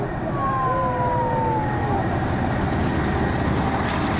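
A double-headed train, a diesel locomotive leading a steam locomotive, passing close by at speed with a loud, steady rumble. About half a second in, a high tone slides slowly down in pitch.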